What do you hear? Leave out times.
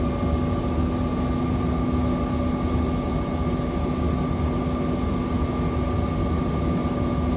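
Regional jet cabin noise on final approach, heard from a window seat: a steady roar of engines and airflow with several steady whining tones over it.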